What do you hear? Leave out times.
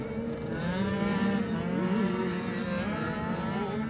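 Youth ATV race engines on a dirt motocross track, revving up and down through the gears.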